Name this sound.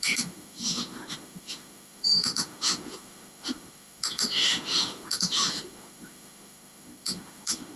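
computer clicks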